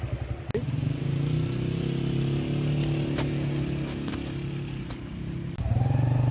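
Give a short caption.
Motorcycle engine running steadily as the bike is ridden.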